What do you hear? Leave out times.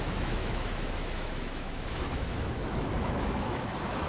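Airbus A320 skidding across a river as it ditches: a steady rushing of water and spray over a deep rumble.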